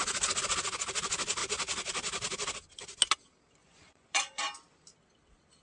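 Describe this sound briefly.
Hand saw cutting through a turned wooden goblet's foot to part it off the waste block on the lathe chuck. A few separate strokes come first.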